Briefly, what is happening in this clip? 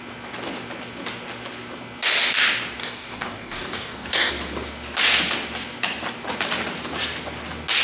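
Hands slapping on forearms and bodies as strikes and blocks land in a fast Kenpo 'five swords' flow drill.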